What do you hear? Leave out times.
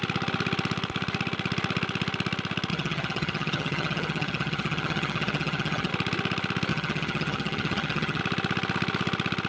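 Small single-cylinder Chinese diesel engine running steadily at a fast, even beat while it drives a water pump, with water splashing from the pump outlet.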